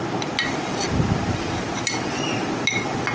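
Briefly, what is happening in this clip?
Metal spoon clinking and scraping against a small glass dish while spooning out chilli powder. About ten sharp clinks, each with a short glassy ring, come at irregular intervals.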